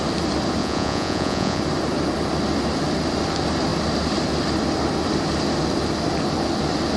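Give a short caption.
Steady low drone of a large container ship's engines as it passes close by, under a constant hiss of wind and water.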